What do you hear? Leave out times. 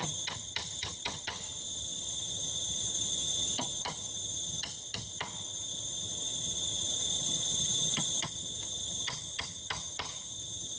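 Steady, high-pitched chorus of insects.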